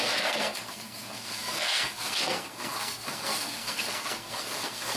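Leather western work boots being picked up and pulled on: short bursts of leather and denim rustling and scuffing, with a boot knocking on the wooden floor near the end.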